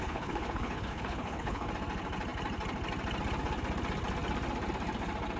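Tractor diesel engine idling close by, a steady low throb with no change in speed.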